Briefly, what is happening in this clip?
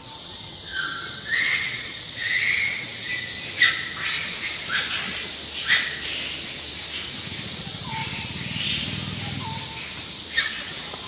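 Outdoor woodland ambience.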